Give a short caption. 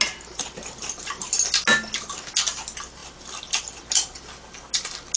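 Chopsticks and utensils clicking and clinking against bowls, plates and the grill plate during a meal: scattered sharp clicks.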